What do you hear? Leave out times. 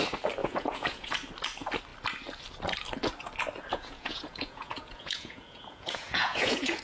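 Close-miked eating sounds: a person chewing sauced meat with wet smacking and squelching. Gloved hands tear pieces apart with sticky pulling sounds. Irregular short clicks follow one another throughout.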